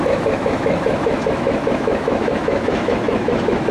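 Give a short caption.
Small saddle-tank steam locomotive sounding a short whistle blast.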